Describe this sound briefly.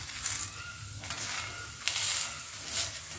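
Flat round steel spatula pressing and scraping a folded stuffed paratha against a tawa: a run of short scrapes and taps.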